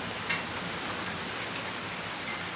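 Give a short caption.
Rain shower falling steadily, with individual drops striking a nearby surface as sharp ticks scattered throughout.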